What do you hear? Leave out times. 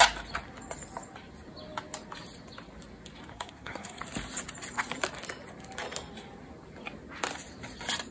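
Plastic photocard sleeves and cards being handled, with faint, irregular crinkling and light clicks.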